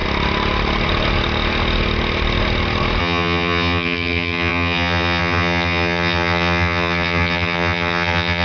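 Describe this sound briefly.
Go-kart engine running at speed.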